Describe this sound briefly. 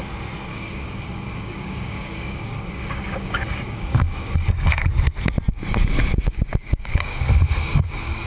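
Rigid inflatable boat running fast over choppy sea, heard muffled through a waterproof camera housing.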